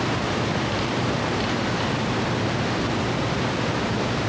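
A steady, even hiss with nothing else standing out.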